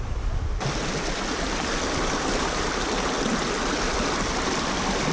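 Small river rushing over rocks in a shallow cascade, a steady loud rush of water that comes in suddenly about a second in. Before it, a low wind rumble on the microphone.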